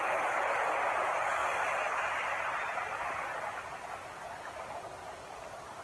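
A steady hiss that fades down between about two and four seconds in and then stays faint.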